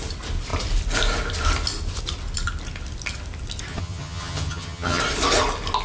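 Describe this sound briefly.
Close-miked wet mouth sounds: licking and slurping chocolate and whipped cream from a cup, with irregular smacks and clicks.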